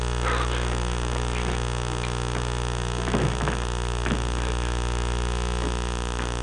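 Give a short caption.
Steady electrical mains hum from a poor VHS transfer runs under the soundtrack.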